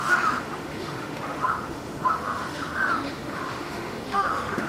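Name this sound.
bird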